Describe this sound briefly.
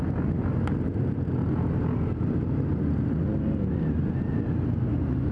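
Kawasaki Z1000's inline-four engine running steadily at low speed amid a large pack of motorcycles.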